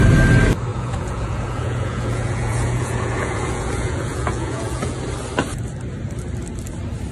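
Street traffic ambience: a louder passage cuts off abruptly under a second in, leaving a steady low vehicle engine hum under general street noise, with a single sharp click about five and a half seconds in.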